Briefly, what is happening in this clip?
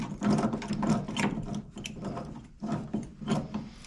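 Hand tools working on metal fittings: irregular clicks, clinks and knocks as nuts and parts of a new air-brake coupling are turned and fitted.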